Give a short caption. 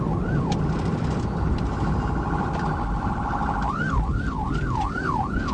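Police cruiser's siren heard from inside the pursuing car.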